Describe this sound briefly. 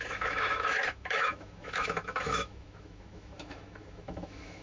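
Angle grinder being handled to change its disc: metal clinking, rattling and scraping of the disc, flange nut and guard.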